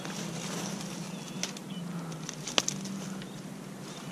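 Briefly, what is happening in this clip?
Outdoor lakeside ambience.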